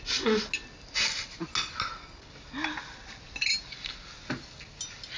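Cutlery clinking and scraping on china plates during a meal: a string of separate clinks and short scrapes, the sharpest clink about one and a half seconds in.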